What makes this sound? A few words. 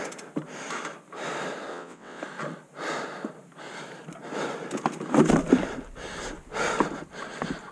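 breathing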